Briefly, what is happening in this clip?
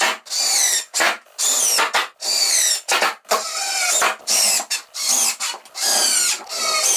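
A cordless drill runs in a quick series of short bursts, each spinning up and down, while drilling into a softwood board.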